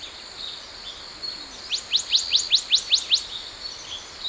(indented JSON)
{
  "title": "達仁鄉台東縣, 達保農場 - Early morning mountain",
  "date": "2018-04-06 05:49:00",
  "description": "Early morning mountain, Bird cry, Insect noise, Stream sound",
  "latitude": "22.45",
  "longitude": "120.85",
  "altitude": "256",
  "timezone": "Asia/Taipei"
}